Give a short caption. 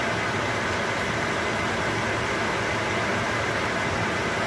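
Learjet 35 cockpit noise in high-altitude cruise: a steady rush of airflow with the jet engines' hum and a faint high whine underneath, unchanging throughout.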